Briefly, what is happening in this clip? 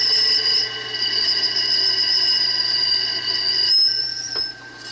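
Drill press running as its twist drill cuts a dowel hole through a stock VW flywheel, guided by a drill jig, with a steady motor hum.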